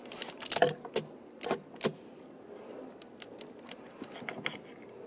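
Hard plastic bottle crinkling and clicking as it is handled and pushed into a vehicle's fuel filler opening: a cluster of sharp clicks and crackles about a half to two seconds in, then scattered lighter ticks.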